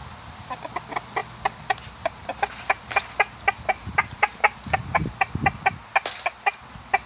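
Chickens clucking in a steady run of short, quick notes, about three or four a second.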